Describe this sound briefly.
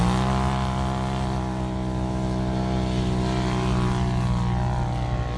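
Dune buggy engine revving hard.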